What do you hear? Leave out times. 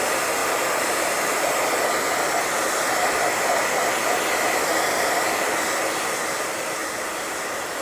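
Hand-held hair dryer blowing steadily over a freshly glued decoupage piece to dry it, an even rush of air with a faint steady whine.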